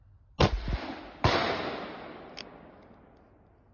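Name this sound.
revolver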